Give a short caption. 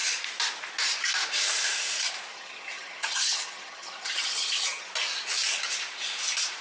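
Irregular clinks and scrapes of plates and utensils while rice and egg curry are eaten, with many short, sharp scraping sounds close together.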